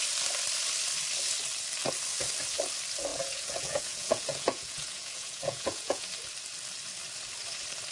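Onion frying in hot oil in a pan: the sizzling comes in suddenly near the start and then settles and slowly fades. A spoon stirring it scrapes and clinks against the pan now and then.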